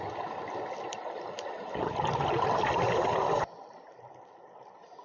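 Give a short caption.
Underwater sound picked up by an action camera on a scuba dive.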